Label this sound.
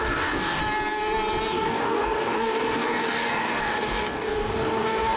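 motorcycle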